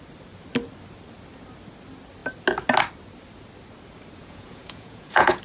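Small fly-tying scissors snipping stray fibres of pink dubbing on a bead-head nymph held in a vise. There is one sharp snip about half a second in, then two louder clusters of clicks and clatter, about two and a half seconds in and again near the end.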